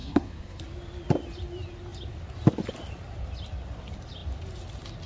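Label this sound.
fruit picking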